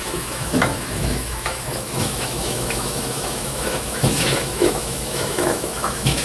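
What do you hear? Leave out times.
A person eating beef rib soup (galbitang): slurping and swallowing broth from a tipped ceramic bowl and chewing, with scattered light clicks of chopsticks against the bowl.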